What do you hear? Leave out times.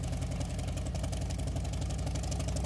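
Mi-1M helicopter's seven-cylinder radial piston engine running steadily and loudly.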